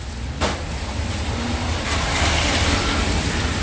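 Rainy-weather noise through an open front door: a steady hiss of rain and wet-street traffic that swells about halfway through, over a low rumble of wind on the microphone. One sharp click about half a second in.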